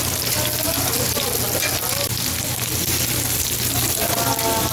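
Egg-battered jeon patties sizzling in oil on a flat griddle, with a steady frying hiss and scattered sharp clicks and scrapes of metal spatulas turning them on the griddle.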